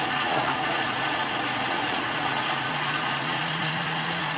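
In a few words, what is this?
mixer grinder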